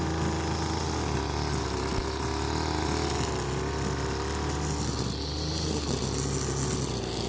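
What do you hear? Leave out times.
Gas-powered string trimmer running, its small engine's pitch rising and falling as it cuts roadside grass and weeds.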